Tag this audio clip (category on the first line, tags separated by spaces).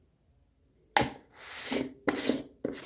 Sound effects > Objects / House appliances
lid screw unscrew foley cooling-pads top medicated Phone-recording